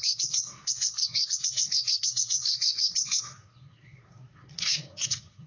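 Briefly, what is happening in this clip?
Male brown-throated sunbird singing.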